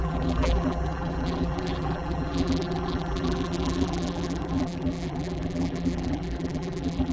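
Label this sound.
excavator engine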